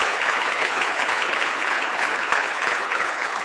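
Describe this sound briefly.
Audience applauding.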